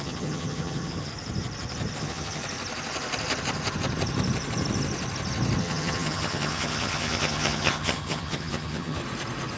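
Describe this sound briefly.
Radio-controlled ornithopter's motor and wing-flapping drive whining high and wavering in pitch as it flies overhead, over gusty wind rumbling on the microphone.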